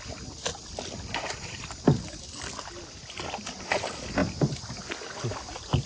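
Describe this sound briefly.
Kayak paddle blades dipping and splashing in the water, with water slapping close around the kayak, in uneven strokes over a steady rush of water.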